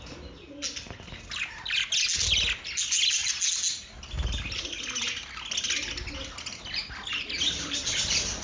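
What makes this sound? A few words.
budgerigar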